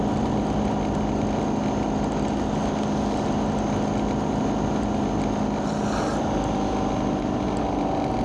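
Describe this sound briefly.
Steady engine drone and road noise heard from inside a moving road vehicle travelling at an even speed; the engine hum holds one pitch throughout.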